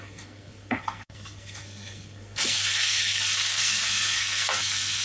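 A thin crêpe of milk batter frying in a lightly oiled pan, sizzling steadily from about halfway in. Before that come a couple of short knocks.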